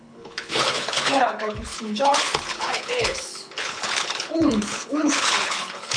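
Clattering and rustling from things being handled, a plastic food bag among them, with a few short thumps, while a woman talks at intervals.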